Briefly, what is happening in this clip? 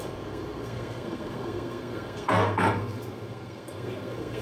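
Kitchen utensils and dishes clinking and knocking against each other.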